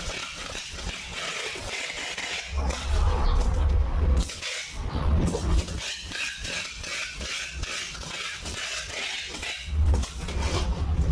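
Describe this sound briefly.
Packing tape being pulled off a handheld tape-gun dispenser and run along a cardboard box: long rasping stretches of tape unrolling, broken by short pauses, with dull thumps and rubbing as hands press the tape down onto the cardboard.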